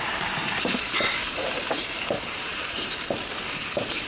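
People eating at a table: chewing and lip-smacking, with chopsticks working rice in a porcelain bowl, giving short soft smacks and taps every half-second to a second over a light steady hiss.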